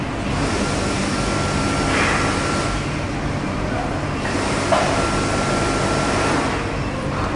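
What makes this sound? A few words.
street ambience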